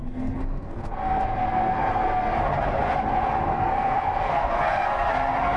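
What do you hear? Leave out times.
Toyota 86's stock 2.0-litre flat-four engine running hard, heard from inside the cabin, while the tyres squeal through a drift.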